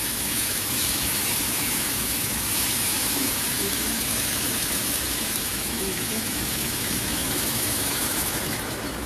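Beef and mushrooms sizzling in a hot nonstick frying pan, a steady hissing sizzle, with water poured into the pan late on. The hiss thins out near the end as the water goes in.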